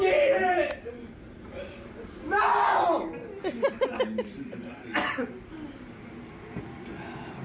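A couple of harsh coughs among voices, the throat reacting to the heat of a super-hot pepper-coated peanut.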